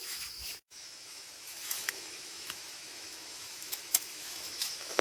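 Sickle cutting grass stems close to the ground: a few faint, sharp snicks scattered over several seconds, the loudest near the end.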